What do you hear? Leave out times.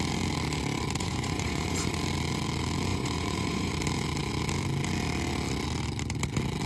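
Two Royal Enfield Bullet 350 single-cylinder engines, one carburetted and one fuel-injected, running steadily under heavy load as the two motorcycles pull against each other on a tow rope.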